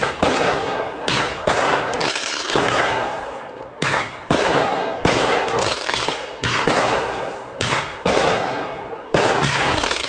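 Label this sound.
fireworks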